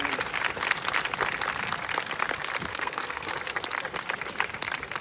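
Audience clapping in applause, a dense patter of many hands that thins slightly toward the end.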